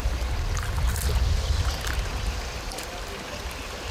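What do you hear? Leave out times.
Wind rumbling on the microphone, with small waves lapping at the water's edge and a few faint ticks.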